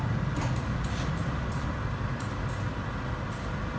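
Boiler-fed steam iron giving about eight short hisses of steam at irregular intervals, over the steady low hum of the vacuum ironing table's suction blower.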